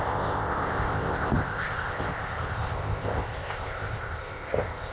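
RoboUP robotic lawnmower running as it mows the grass: a steady, even hum with a couple of short knocks.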